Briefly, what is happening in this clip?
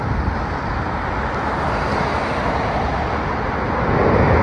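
Road traffic passing, with wind on the microphone.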